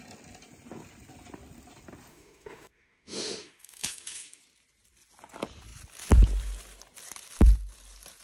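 Dry twigs and branches being snapped and handled while kindling is laid in a fire pit, with light crackling and rustling and two sharp cracks with a thud about a second and a half apart near the end.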